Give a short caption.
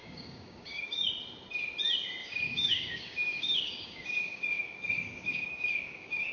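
Songbirds singing, with rapid trilled runs of repeated notes and many short phrases overlapping.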